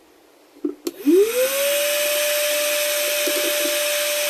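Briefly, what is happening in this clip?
Black & Decker heat gun switched on.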